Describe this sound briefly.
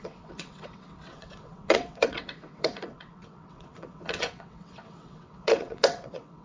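Scattered light metallic clicks and knocks, some in quick pairs, from hands handling the parts of a Harbor Freight mini lathe around its chuck and tool post while the spindle is stopped.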